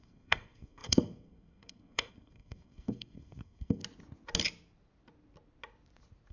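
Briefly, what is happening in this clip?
Metal parts of a Textima industrial sewing machine's presser-foot lifter and latch clicking and clacking as the mechanism is worked by hand.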